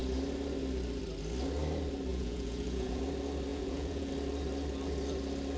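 Sportbike engine running at the drag-strip start line, its revs rising and falling a little as the throttle is worked while it waits to launch.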